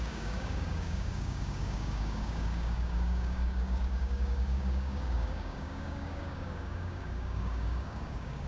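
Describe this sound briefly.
Six-cylinder Chevrolet Omega sedans driving in city traffic, heard from inside one of the cars: a steady, deep engine rumble mixed with tyre and road noise.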